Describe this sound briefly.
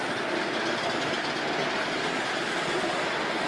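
Miniature railway train running steadily along its track, with the continuous rumble and clatter of the small wheels on the rails as heard riding on the passenger car.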